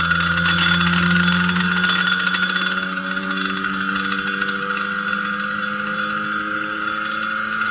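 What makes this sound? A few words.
stepper motor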